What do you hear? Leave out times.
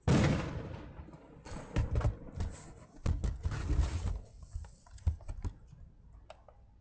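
Fireworks going off.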